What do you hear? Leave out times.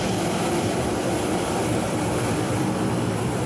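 CFM56 turbofan engines of a Boeing 737-800 running steadily at taxi power, a continuous rumble with a thin high whine held on top.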